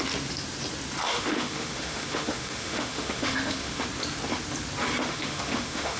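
A person chewing a mouthful of salad with lettuce, close to the microphone: many small, faint crunching clicks, with a louder pair of crunches about one and a half seconds in.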